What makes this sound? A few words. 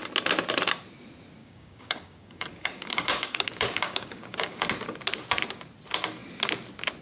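laptop screws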